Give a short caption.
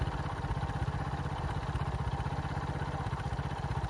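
A vehicle engine idling steadily, an even low running note that holds unchanged throughout.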